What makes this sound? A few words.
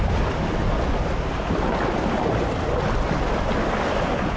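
wind and waves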